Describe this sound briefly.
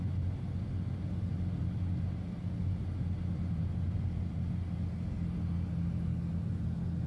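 Steady low rumble of a BMW's engine and tyre noise heard from inside the cabin while driving.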